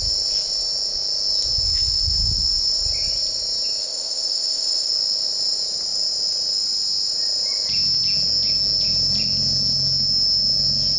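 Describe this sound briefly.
Steady high-pitched buzzing of an insect chorus in a pine wood.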